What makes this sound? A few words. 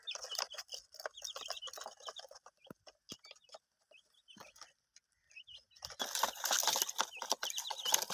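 chick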